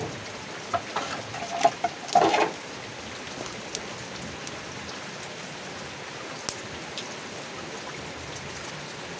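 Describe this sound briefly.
Steady hiss of rain falling around a wood fire burning in a stone hearth, with scattered crackles and pops from the burning logs.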